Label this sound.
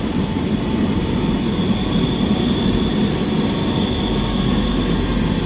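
tram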